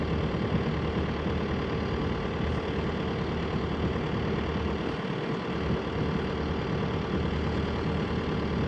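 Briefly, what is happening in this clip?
A sailing yacht's inboard engine runs steadily as the boat motors along.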